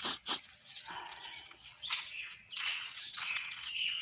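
Insects, crickets or cicadas, drone steadily in a high whine. Footsteps crunch on dry leaf litter over it, with sharp crackles near the start.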